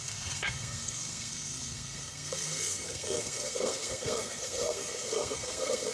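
Thick turnip-and-masala gravy sizzling in a metal pot, with a single sharp clink about a second in. From about two and a half seconds in, a metal ladle stirs and scrapes through it in quick repeated strokes.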